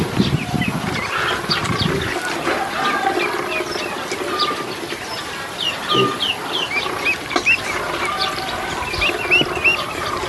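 Ducklings peeping in a string of short high chirps. There is a low rumble in the first two seconds and a single sharp tap about seven and a half seconds in.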